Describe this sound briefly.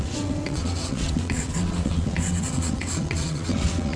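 Apple Pencil tip tapping and rubbing on an iPad's glass screen in quick, repeated short strokes, with small clicks as the nib touches down.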